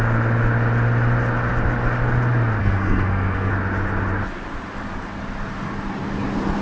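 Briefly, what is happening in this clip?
Audi RS 4 Avant's V6 biturbo engine running as the car drives, holding steady notes that jump to new pitches several times.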